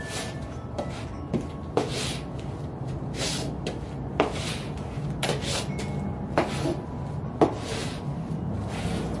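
UGG-style boots stepping and tapping on a concrete floor: about six sharp, irregular taps of the soles mixed with short gritty scuffs and scrapes as the feet slide and pivot.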